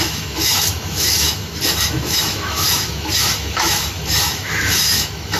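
Dry rolled oats being stirred and scraped around a nonstick pan with a silicone spatula while they roast: soft, repeated rustling scrapes, about two strokes a second.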